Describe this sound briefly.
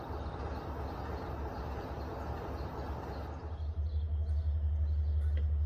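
A diesel locomotive passes close by.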